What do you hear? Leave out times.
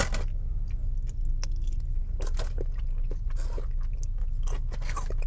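Close-miked chewing and biting of a pulled pork sandwich and fries, with many short sharp mouth clicks throughout.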